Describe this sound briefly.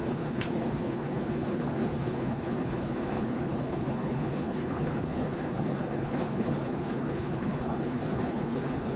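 Airliner cabin noise inside an Airbus A321-200 in flight: a steady rush of engine and airflow noise with a constant low hum.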